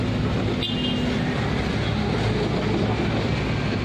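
Steady rumble of heavy diesel engines from an excavator and a dump truck working together, with a brief high squeak about a second in.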